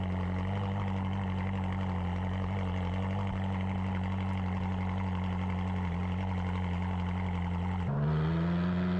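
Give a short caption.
Ferrari 458 Spider's 4.5-litre naturally aspirated V8 idling steadily through the open exhaust valves after a cold start.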